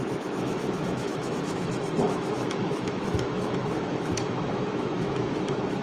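Graphite pencil scratching on paper in quick back-and-forth shading strokes, laying down a dark tone, over steady background noise.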